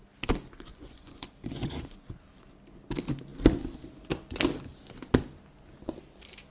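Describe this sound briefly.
Packing tape being torn off a cardboard shipping box by hand as it is opened: a series of short, irregular ripping and crackling sounds.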